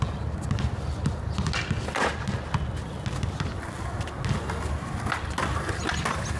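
Basketball dribbled on a hard outdoor court, a string of sharp, uneven bounces. Under it runs a low steady rumble of a skateboard's wheels rolling over the court.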